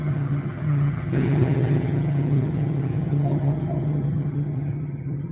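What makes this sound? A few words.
vehicle engine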